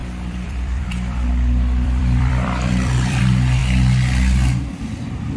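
A motor vehicle's engine running nearby, swelling in the middle and dropping away about four and a half seconds in.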